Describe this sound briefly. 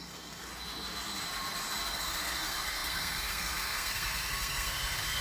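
Electric-motor-driven Roots-type rotary lobe air blower.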